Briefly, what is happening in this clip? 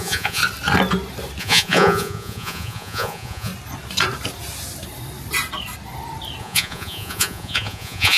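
Scattered clicks, taps and light scraping of small engine parts and hand tools being handled and fitted as a Kohler Command Pro engine is reassembled; the engine is not running.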